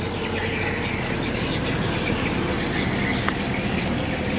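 Steady low rumble of traffic with a faint steady hum, and a continuous high insect chirring over it.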